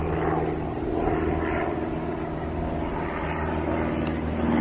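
Steady drone of an engine, a low hum of several even tones, growing slightly louder near the end.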